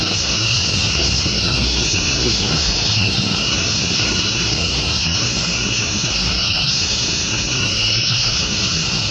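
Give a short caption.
Steady outdoor background noise.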